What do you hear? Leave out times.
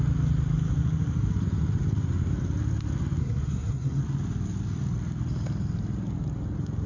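A motor running steadily, a low engine-like rumble.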